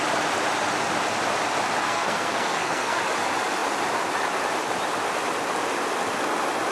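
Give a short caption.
Floodwater from an overflowing river rushing steadily across a road: a constant, even sound of running water.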